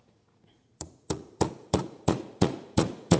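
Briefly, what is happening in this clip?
Small hammer tapping the wedge into a VForce R4 reed valve cage to seat the new reed petals.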